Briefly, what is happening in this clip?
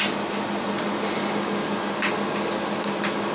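Scattered light clicks and taps, a few at a time and irregularly spaced, over a steady low hum.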